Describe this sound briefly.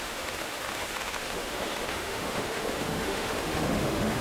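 Steady heavy rain pattering.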